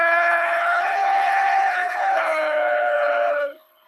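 Men yelling a long drawn-out 'Raiders!' through cupped hands, one held shout of nearly four seconds that dips slightly in pitch near the end before cutting off.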